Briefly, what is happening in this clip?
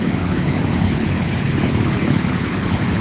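Insects trilling continuously, a high, fast-pulsing buzz that holds steady, over a low steady rumble of outdoor background noise.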